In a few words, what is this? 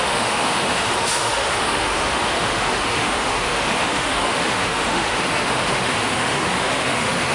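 truck engine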